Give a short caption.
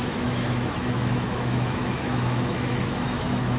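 Steady low electrical hum from a standing Sydney double-deck electric train's onboard equipment, a deep drone that swells and eases slightly in a regular rhythm, over a constant rushing background.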